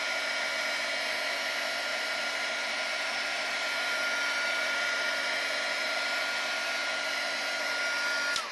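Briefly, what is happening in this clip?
Handheld heat gun running steadily, a rush of blown air with a steady whine from its fan, warming a copper-clad board.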